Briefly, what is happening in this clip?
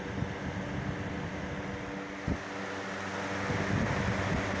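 Electric box fan running: a steady motor hum under a rush of air from the spinning blades.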